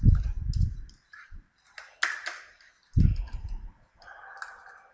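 Computer keyboard keystrokes and clicks while a line of HTML is typed and pasted, with two dull low bumps, the louder near the start and another about three seconds in.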